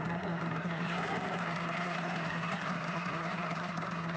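1997 Yamaha Vmax SX 700 snowmobile's three-cylinder two-stroke engine idling steadily.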